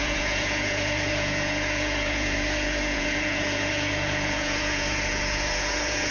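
JLMF-V800 wood sawdust machine running steadily, a loud even drone with a constant high whine.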